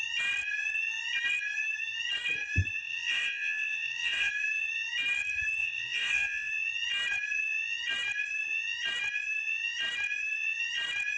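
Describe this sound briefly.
WES+ wireless alert unit's sounder going off after its push-button call point is pressed.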